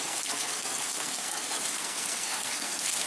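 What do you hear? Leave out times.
Heavy rain falling steadily: an even hiss of pouring rain with many sharp little taps of drops striking surfaces close by.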